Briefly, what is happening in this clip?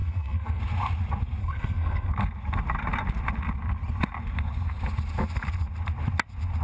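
Wind buffeting the microphone as a low, steady rumble, over water rushing and splashing along the hull of a Solo sailing dinghy under way in strong wind.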